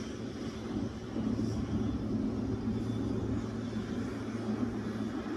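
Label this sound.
jet engine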